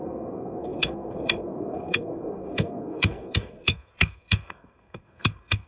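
A hatchet's poll hammering a tent stake: a run of about fifteen sharp, ringing strikes that come faster after the first few. A low steady rushing noise underneath fades out partway through.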